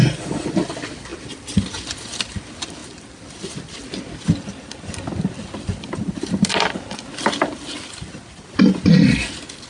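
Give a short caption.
Compost being scooped and tipped into a plastic plant pot.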